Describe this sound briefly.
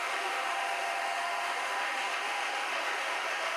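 Simulated Rolls-Royce Merlin V-12 aircraft engine sound from a Shockwave sound module, played through two small 3-inch speakers in a model plane, running steadily at constant throttle. It lacks any deep bass.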